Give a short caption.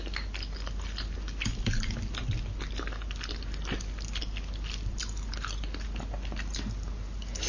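Close-miked chewing and wet mouth clicks of someone eating creamy shrimp gratin with stretchy mozzarella.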